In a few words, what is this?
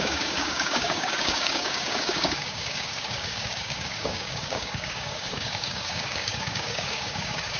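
running water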